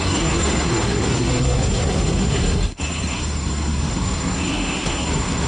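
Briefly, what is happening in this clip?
Diesel truck engines running slowly in street traffic, a steady low rumble.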